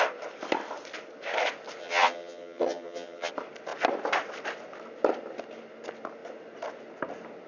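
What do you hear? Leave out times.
Tennis rally on a clay court: racket strikes on the ball and ball bounces in a quick irregular series, with shoes scuffing on the clay.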